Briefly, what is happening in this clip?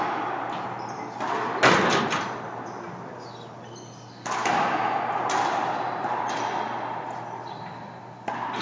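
Racquetball rally.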